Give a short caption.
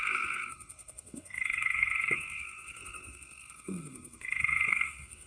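Frogs calling faintly at night.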